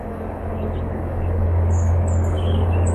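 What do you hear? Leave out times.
Small birds chirping in short high calls.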